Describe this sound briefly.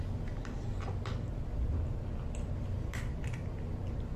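Cat eating from a plastic bowl: irregular small clicks and crunches of chewing, over a low steady background rumble.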